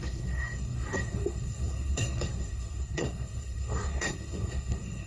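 A metal digging bar jabbed down into hard, packed earth, striking with a sharp knock about once a second, about six main strokes.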